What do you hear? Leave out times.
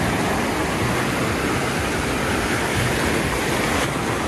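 Sea surf washing up a sandy beach: a steady rush of breaking waves and foam, with wind rumbling on the microphone.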